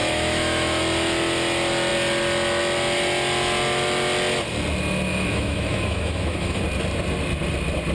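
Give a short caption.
A vintage Chevrolet drag car's engine, heard from inside the cab through a full quarter-mile pass. It holds a steady note on the line.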